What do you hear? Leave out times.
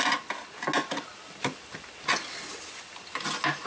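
Scattered clicks and scrapes of a flat-blade screwdriver handled and worked against an Intel 80186 processor on a circuit board, prying the chip out of its socket.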